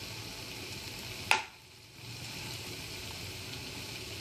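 Chicken pieces sizzling in a little ghee in a nonstick frying pan while a steel spoon stirs and breaks them up, dry-frying after the cooking water has evaporated. A single sharp click comes about one and a half seconds in, and the sizzle is briefly quieter just after it.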